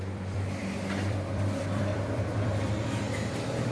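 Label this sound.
engine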